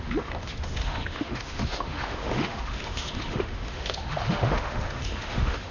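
Kayak paddling on calm water: double-bladed paddles dipping and pulling, with irregular splashes and drips of water off the blades.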